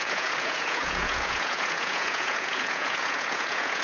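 Studio audience applauding, a steady clapping.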